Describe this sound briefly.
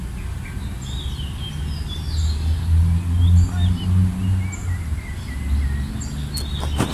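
A steady mechanical hum with a constant tone.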